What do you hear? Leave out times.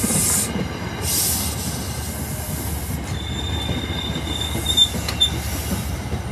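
Diesel-hauled commuter train rolling slowly past on curving track.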